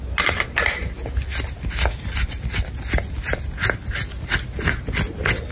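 Screwdriver backing out the small screws on the bottom of a removed motorcycle ignition switch: a run of faint light clicks, about three a second, with two sharper clicks in the first second.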